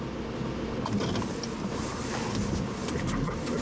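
Car running, a steady rumble with several sharp clicks and knocks starting about a second in.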